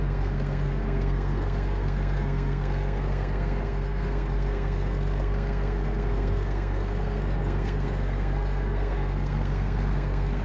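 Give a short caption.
Universal U650 tractor's four-cylinder diesel engine running steadily under load, heard from inside the cab while the tractor drives across the field.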